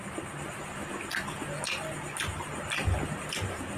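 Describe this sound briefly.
Close-up eating sounds of a person chewing with the mouth.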